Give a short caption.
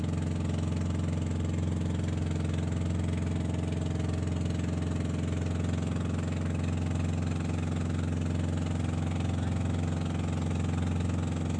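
Motorized outrigger boat (bangka) engine running at a steady speed, an even low hum that does not change.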